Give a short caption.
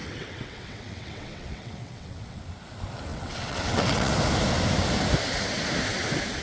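Surf breaking and washing up the beach.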